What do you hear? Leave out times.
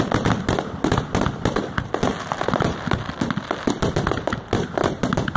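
Fireworks display.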